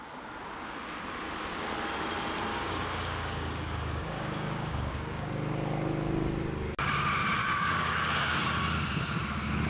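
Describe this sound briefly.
Motorcycle engines riding through a hairpin bend, their pitch rising and falling as the bikes slow for the turn and accelerate out.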